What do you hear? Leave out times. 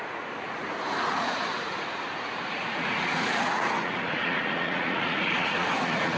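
Airbus A319 airliner on final approach, its engine noise growing as it comes nearer.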